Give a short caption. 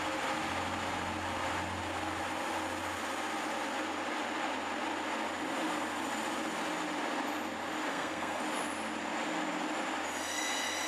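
A quiet start.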